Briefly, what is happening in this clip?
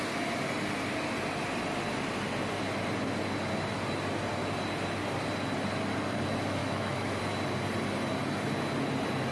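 Four-strand PET strapping-band production line running: a loud, steady machine drone with a thin, steady high whine over it.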